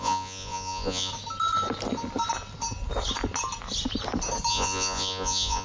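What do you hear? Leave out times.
Animal calls, with scattered knocks and clinks and a broken, faint ringing tone throughout.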